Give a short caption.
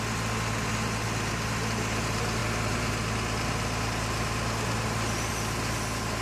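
Truck engine running steadily to power a hydraulic crane working a bucket over a hopper of hot asphalt, with a thin steady whine above the low engine hum.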